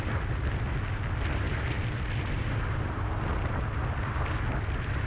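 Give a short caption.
Honda CBR600 sport bike riding along, its inline-four engine running under heavy wind rumble on the onboard microphone, with tyre hiss on the wet road.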